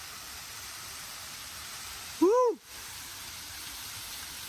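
Garden fountain jets spraying and splashing into a pond, a steady hiss of falling water. A little past halfway, one short, loud call rises and falls in pitch over about half a second, and the sound dips briefly right after it.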